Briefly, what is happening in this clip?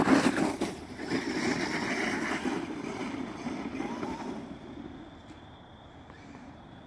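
Traxxas X-Maxx 8S electric RC monster truck driving close by, its brushless motor whirring and its tyres churning dirt and slush.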